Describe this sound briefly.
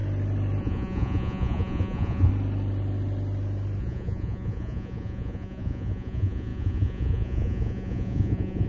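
Thermo King SLX 200 trailer refrigeration unit running.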